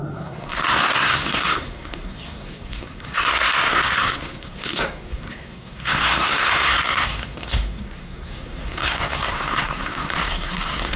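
Masking tape being peeled off the edges of a painted canvas: four separate tearing pulls, each one to two seconds long, with a couple of sharp clicks between them.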